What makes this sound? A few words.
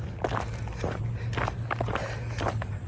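footsteps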